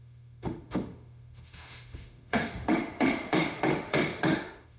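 Hammer striking a short block of 2x10 lumber being fitted in against the floor joists: two light knocks, a brief scrape of wood, then seven quick blows about three a second, and one lighter tap near the end.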